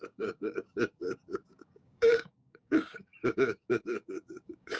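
A man laughing hard in a rapid run of short pulses, broken twice by a sharp breathy gasp, about two seconds in and near the end.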